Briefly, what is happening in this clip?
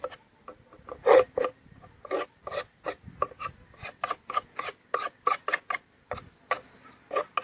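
Metal hive tool scraping and prying at a wooden beehive box as it is cleaned out: a long run of short, irregular scrapes and clicks.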